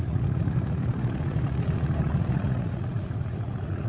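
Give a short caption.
Class 37 diesel locomotive's English Electric V12 engine thrashing under full power as the train pulls away, heard from an open carriage window over the wheels on the rails.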